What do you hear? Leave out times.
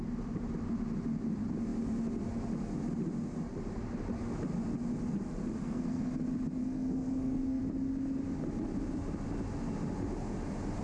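In-cabin sound of an E36 BMW 328i's straight-six engine pulling hard on track, over loud road and tyre rumble. The engine note climbs slowly and drops back several times as the car accelerates and lifts or shifts.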